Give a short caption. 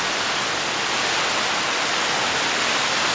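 Rain pouring down on palm fronds and leaves.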